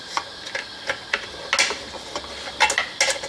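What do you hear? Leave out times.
Irregular metallic clicks, taps and scrapes of a screwdriver against screws and metal parts under a homemade Stirling engine's diaphragm, as it is worked at a hard-to-reach screw.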